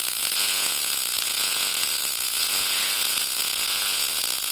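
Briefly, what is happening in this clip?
Short-circuit MIG welding arc running steadily on 0.030 wire with 75/25 argon-CO2 gas at 19 volts. The wire feed is turned down to 220 inches a minute, which the welding machine flags as a little out of range for that voltage, so the arc draws only about 115 to 120 amps.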